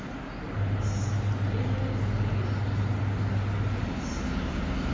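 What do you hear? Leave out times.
Motor-vehicle traffic in the background: a steady low engine hum.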